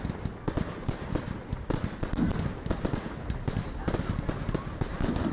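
Aerial fireworks bursting: a rapid, irregular string of sharp bangs and crackles, several a second.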